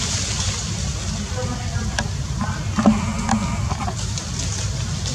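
Forest background with a steady high insect hiss. Two sharp clicks come about two and three and a half seconds in, with a short falling squeak between them.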